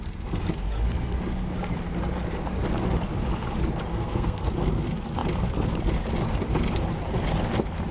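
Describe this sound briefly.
Jeep driving over a rough dirt trail, heard from inside the cab: engine and tyre noise with steady rattling and knocks from the bumpy ground.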